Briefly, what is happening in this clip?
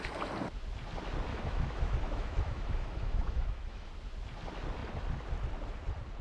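Shallow surf washing and fizzing over sand.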